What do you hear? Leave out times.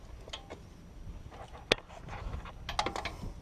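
Scattered metal clicks and clinks of a jaw-type oil filter wrench being handled and clamped onto a tractor's engine oil filter.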